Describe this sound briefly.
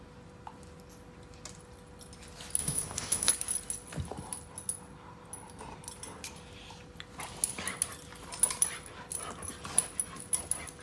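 Two salukis play-wrestling: irregular scuffling, thumps and rustles of paws and bodies on a dog bed, mixed with the dogs' whimpers and yips.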